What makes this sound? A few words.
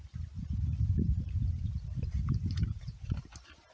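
wind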